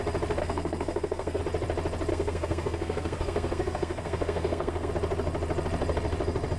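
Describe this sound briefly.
A light two-bladed helicopter hovering close by: a steady, rapid rotor beat with a thin high whine over it.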